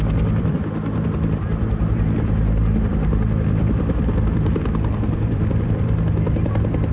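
An engine running steadily: a constant low hum with a fast, regular pulsing beat.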